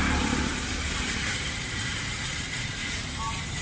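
A motor vehicle's engine passing on the road, loudest at first and fading away to a steady traffic hum, with a faint click near the end.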